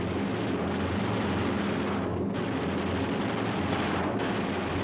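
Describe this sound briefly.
Steady drone of piston-engined aircraft: a low, even engine hum with a rough noisy layer over it.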